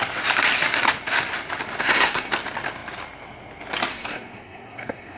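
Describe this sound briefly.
Plastic packaging and a cardboard box being handled during unboxing: irregular bursts of crinkling and rustling with sharp crackles and quiet gaps between them.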